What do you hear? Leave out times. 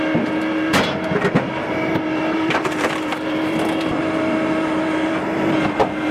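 Tractor-PTO-driven Japa 365 Pro firewood processor at work.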